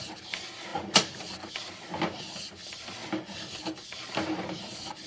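Sewer inspection camera's push rod being hauled back through the pipe: rubbing and scraping with irregular clicks and knocks.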